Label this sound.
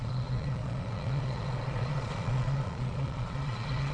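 drone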